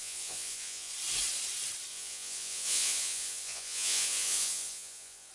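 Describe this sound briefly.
Tomato and scrambled egg sizzling in oil in a wok while a spatula stirs them, with scattered clicks and scrapes of the spatula against the pan.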